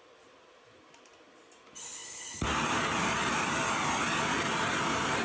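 Handheld gas torch being lit: gas starts hissing about two seconds in, a sharp click as it ignites, then the flame burns with a loud, steady hiss.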